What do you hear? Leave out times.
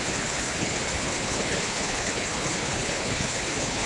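A fast, shallow mountain stream rushing over rocks and boulders: a steady, unbroken rush of water.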